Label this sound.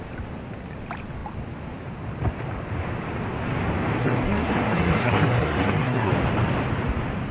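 ocean waves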